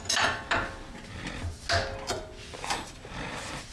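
Sharp metallic clicks and clinks of a large 35 mm socket being worked on the front axle nut of a Jeep Wrangler JK hub, with the sharpest knocks about a third of a second in and just before two seconds.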